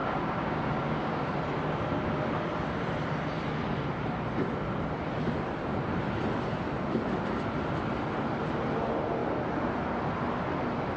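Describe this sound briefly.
Boeing E-6B Mercury's four CFM56 turbofan engines running with a steady, even roar.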